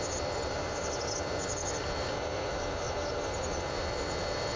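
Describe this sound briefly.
Electric nail drill (e-file) running with a steady whine, its cone-shaped bit grinding old gel off a fingernail with irregular scratchy rasping.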